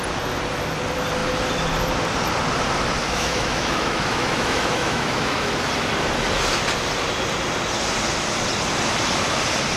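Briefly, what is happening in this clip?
Diesel semi-truck engines running as tractor-trailers pass through an intersection, over steady road traffic noise; the engine tones come and go and shift in pitch as the trucks move off.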